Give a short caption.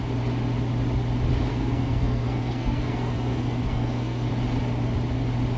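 Car engine idling with a steady low hum, heard from inside the car.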